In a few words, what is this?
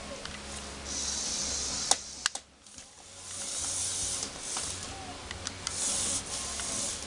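toy motor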